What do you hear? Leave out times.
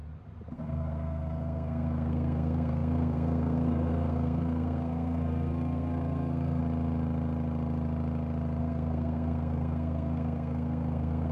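Heavy diesel dump truck engine pulling steadily under load, heard from inside the cab.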